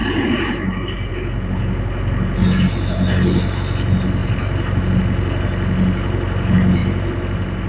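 Yanmar diesel engine of a 6.2-ton mini excavator running steadily under hydraulic load as the boom pulls up against an anchored chain. A high hiss joins about two and a half seconds in and fades a few seconds later.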